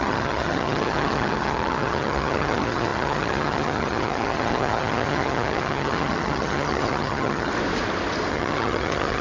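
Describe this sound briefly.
River water rushing steadily over a trout stream's run.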